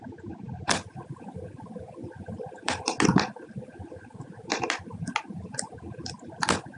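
Computer mouse clicking while selecting edges and working a dialog in CAE software. There is a single click, then a quick run of four, then several scattered clicks, over faint steady room noise.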